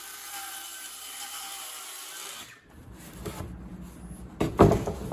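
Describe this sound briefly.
Hands sweeping sawdust off a hardboard sheet and shifting the hardboard and OSB boards: rubbing and scraping.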